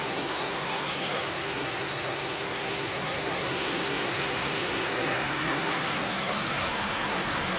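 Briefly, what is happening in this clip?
Modified pulling tractor with several supercharged engines making a full pull at full throttle.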